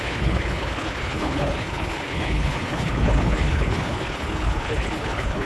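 Steady rumble of a moving car in city traffic: engine and tyre noise with the hum of the surrounding street.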